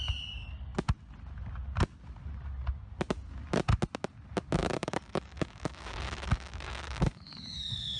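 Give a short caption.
Professional aerial fireworks display.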